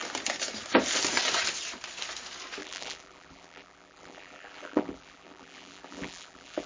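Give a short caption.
Clear plastic shrink-wrap crinkling and tearing as it is pulled off a cardboard product box.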